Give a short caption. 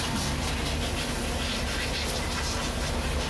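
Garden hose spray nozzle rinsing a fillet knife and cutting board: water hissing and spattering off the blade and board, with one sharp knock late on.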